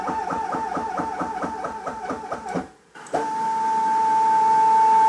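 Grizzly G0704 CNC mill's Z-axis drive motor moving the head up, its tone wavering and clunking in pulses about four or five times a second: with too little supply voltage, the closed-loop drive is oscillating. About two and a half seconds in it stops, and the motor starts again with a smooth, steady whine that slowly grows louder as the axis runs down without trouble.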